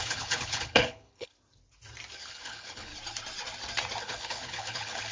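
Wire whisk stirring a thin liquid in a stainless steel pot, with rapid tapping and scraping against the metal and one louder knock. The stirring breaks off for under a second about a second in, then goes on steadily.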